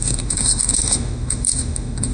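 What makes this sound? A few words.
scraping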